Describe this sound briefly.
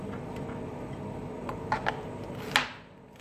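Kitchen clatter: about eight sharp, irregular knocks of utensils or a knife against hard kitchen surfaces, a few with a short ringing tail, over a steady low hum.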